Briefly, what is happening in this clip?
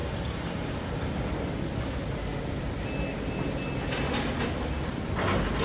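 Steady low rumble of a moving vehicle.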